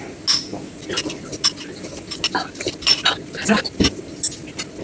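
A spoon and a small glass cup of soup making scattered light clicks and taps while the soup is sipped, with a louder knock about four seconds in as the cup is set down on the table.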